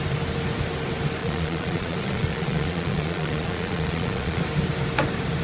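Steady room noise: a low hum and hiss with a faint steady whine underneath, and a single small click about four and a half seconds in.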